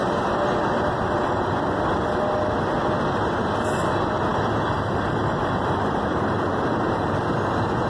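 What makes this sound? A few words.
freight train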